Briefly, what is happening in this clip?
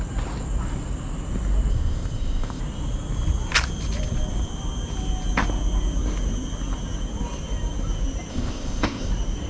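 Steady high-pitched drone of tropical forest insects, several shrill tones held together, over a low rumble. A few sharp clicks come through.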